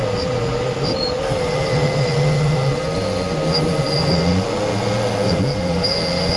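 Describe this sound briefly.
Pneumatic random orbital sander running against a car's painted panel, sanding back the clear coat. It makes a steady high air-tool whine that dips in pitch a few times, over a wavering lower drone.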